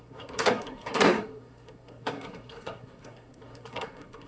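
Plastic door switch holder being pulled free of a microwave oven's metal frame, with its wires moving: two short scraping sounds about a second in, then several faint clicks and rattles.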